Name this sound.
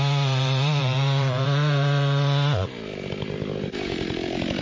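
chainsaw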